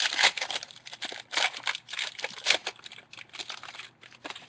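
Trading-card pack wrapper being torn open and crinkled by hand, an irregular run of crackles and rustles that cuts off suddenly near the end.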